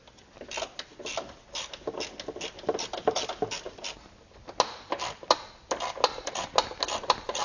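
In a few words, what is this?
hand tool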